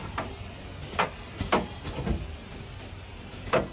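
Automatic four-corner aluminium window frame crimping machine at work: about five sharp mechanical clacks at irregular intervals from its pneumatic clamps and corner knives, over a steady machine hum.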